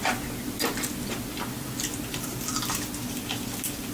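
Close-miked eating of a crispy lemon pepper chicken wing: scattered bites and wet mouth smacks, with a run of crackly chewing clicks in the second half.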